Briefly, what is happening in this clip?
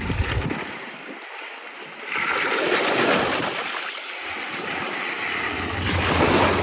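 Waves washing onto a sandy beach, surging in a few times.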